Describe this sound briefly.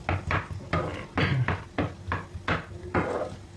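Wooden spoon stirring onion wedges and garlic in hot oil in a saucepan, knocking and scraping against the pan in quick repeated strokes.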